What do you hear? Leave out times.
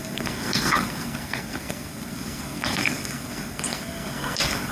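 A sheet of origami paper being handled and folded: scattered soft rustles and sharp crinkling clicks as it is bent and creased.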